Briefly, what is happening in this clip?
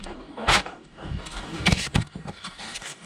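Someone climbing down a wooden ladder with rope handholds: irregular knocking and scraping of hands, boots and camera against the wooden rails and ropes, with a few sharp knocks.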